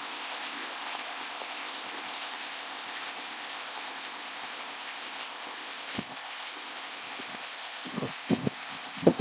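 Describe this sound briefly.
Steady rushing splash of a fountain's water jet falling back into a shallow pool.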